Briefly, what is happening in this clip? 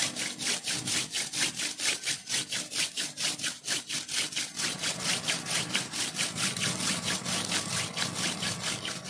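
Hand-drill friction fire: a wooden spindle twisted back and forth between the palms, grinding into a wooden hearth plank with a fast, even rasping rhythm.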